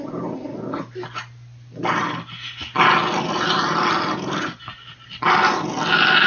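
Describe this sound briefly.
Small dog growling in several long stretches with short breaks between, warning off a person's hands reaching for its chew stick: resource guarding.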